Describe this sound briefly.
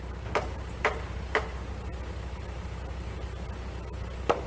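Hammer blows on the tie-beam joint of a timber frame.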